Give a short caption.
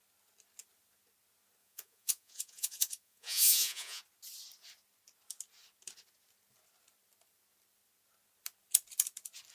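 Plastic building-brick tank tracks and chassis being handled as the tracks are fitted around the road wheels and sprockets: scattered small plastic clicks and rattles.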